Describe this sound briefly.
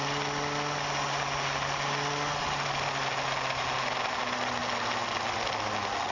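A Bambino kart's small 50cc two-stroke engine heard from on board, running at steady high revs.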